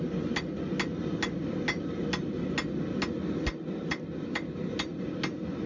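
Hand hammer striking white-hot steel on an anvil in an even run of blows, a little over two a second, setting a forge weld where the axe eye's scarfed ends overlap.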